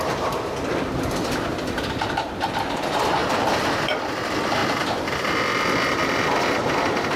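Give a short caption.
Freight train of tank cars and covered hopper cars rolling slowly past: a steady rumble of steel wheels on rail, with a few sharp metallic clanks from the cars.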